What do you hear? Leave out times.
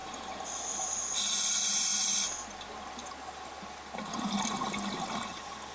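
Scuba diver breathing through a regulator underwater.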